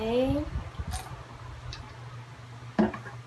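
Spoon clinking and scraping against a plastic tub while slime mixture is stirred: a few light taps, then louder scrapes near the end.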